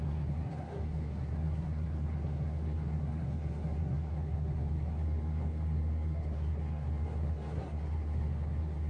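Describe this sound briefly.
Small-block Chevy 355 V8 with a solid roller cam (585/600 lift) idling steadily, heard from over the open engine bay, exhausting through a 3-inch X-pipe and 40 Series Flowmaster mufflers.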